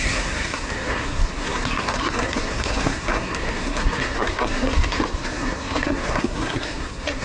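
Mountain bike rolling over a dirt trail: tyres on packed dirt and leaf litter, with the bike rattling in many small irregular clicks and knocks over the bumps.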